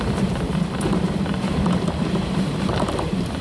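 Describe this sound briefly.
Inside a diesel railcar running at speed: a steady low rumble and drone of wheels on rail, with scattered clicks and knocks from the track.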